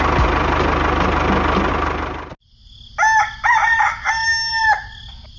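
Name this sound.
rooster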